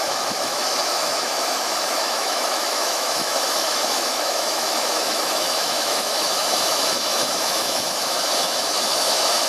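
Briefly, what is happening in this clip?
Zink Vulkan firework fountain (gold with blue stars) burning with a steady hiss.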